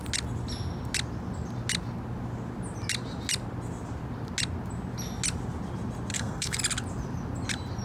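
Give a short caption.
Downy woodpeckers, an adult male and its fledgling: many sharp short ticks at irregular spacing.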